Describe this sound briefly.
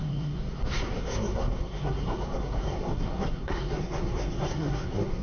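Chalk writing on a chalkboard: soft scratching strokes with scattered sharp taps as letters are formed, over a steady low hum.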